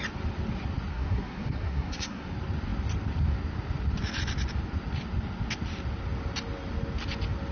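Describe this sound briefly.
Scattered small clicks and scrapes of metal carburetor parts being handled and set down, over a steady low rumble.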